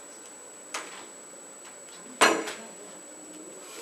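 Objects being handled and set down at a desk: a light knock about a second in, then a louder clattering knock with a short rattle about a second and a half later, over a faint steady high-pitched whine.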